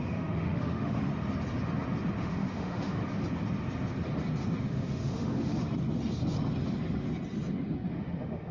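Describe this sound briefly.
Sydney Trains Waratah Series 2 (B-set) electric passenger train passing close by, a loud steady rumble with its wheels clicking over the rail joints.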